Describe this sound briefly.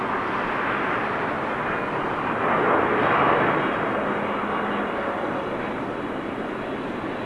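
Wide-body jet airliner engines, a loud rushing noise with a faint high whine on top.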